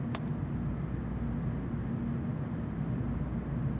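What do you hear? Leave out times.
Interior of a JR Central N700A Shinkansen train pulling out of a station and gathering speed: a steady low rumble with a faint hum, growing gradually louder as the train speeds up, with a few faint clicks.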